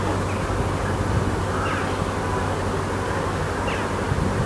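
A few faint short bird calls, about two seconds in and again near four seconds, over a steady low hum and a haze of outdoor noise.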